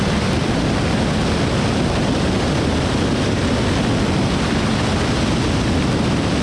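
Van's RV-10 light aircraft in flight: steady roar of its piston engine, propeller and rushing air, even and unbroken throughout.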